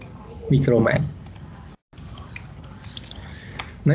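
Scattered light computer clicks, sharp and irregular, with a brief spoken sound about a second in.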